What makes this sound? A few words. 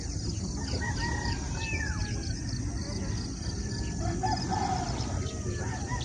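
rooster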